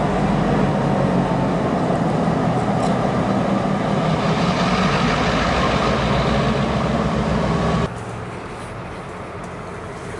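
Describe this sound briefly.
EMD GP9 diesel road-switcher (SRY 106) with its 567 engine passing at close range, heavy mechanical running with wheels on rail and several high steady tones that slowly fall in pitch.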